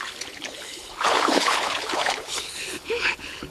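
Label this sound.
water splash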